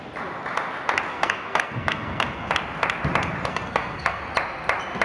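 Applause from a few people, starting just under half a second in, with sharp single claps standing out about three times a second.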